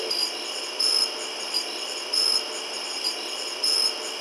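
Insects chirping steadily, with a louder high chirp about every one and a half seconds.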